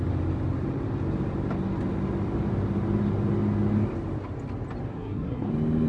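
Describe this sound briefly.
International 9300 truck's diesel engine running steadily under way.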